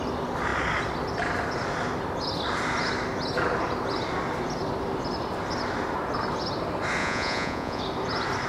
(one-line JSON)
{"title": "Ленинский пр-т., Москва, Россия - Courtyard of an apartment building", "date": "2020-06-26 16:14:00", "description": "Courtyard of an apartment building. Summer day. Sunny. You can hear birds chirping and crows cawing loudly. Then the sweeper makes a noise.", "latitude": "55.71", "longitude": "37.59", "altitude": "153", "timezone": "Europe/Moscow"}